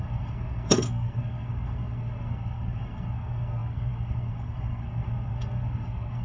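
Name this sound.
handling noise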